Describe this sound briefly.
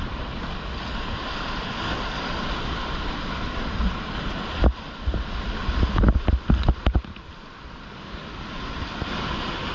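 Whitewater rapids rushing steadily around a kayak.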